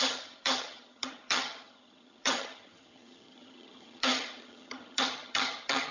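Copper hammer tapping steel milling-vise jaws down in the vise, a dozen sharp metallic strikes that each ring briefly: about six spaced taps, a pause of over a second, then a quicker run of about six. The tapping seats the jaws so they sit dead flush.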